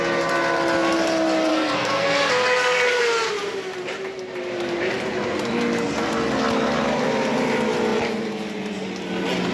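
Racing motorcycle engines running at high revs, several overlapping, their pitch sliding slowly down as they pass by.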